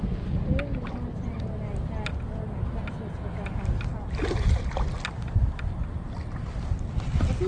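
Wind on the microphone, with scattered faint clicks and rattles from a baitcasting reel being cranked to retrieve line.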